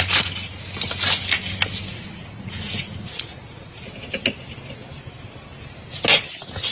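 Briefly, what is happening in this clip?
Steel picks scraping and prying at the rusted parts of a pistol, with scattered metallic clicks and taps as crusted pieces and springs are worked loose.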